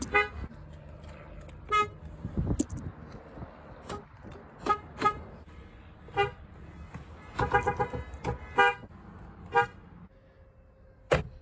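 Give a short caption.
Car horns of several Japanese cars, among them a Mazda's and a Toyota's, sounded in short toots: some single beeps, some in quick runs of several.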